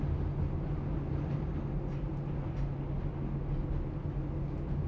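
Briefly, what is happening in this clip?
Škoda 15T low-floor tram in motion, heard from inside the car: a steady running hum and rumble of motors and wheels on the rails.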